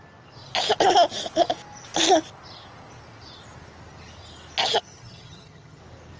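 A baby giggling and cooing: a cluster of short giggles about half a second in, then one more about four and a half seconds in.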